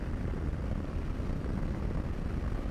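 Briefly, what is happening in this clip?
Moto Guzzi V85 TT's air-cooled transverse V-twin running steadily on the move at road speed, mixed with wind and road noise from riding.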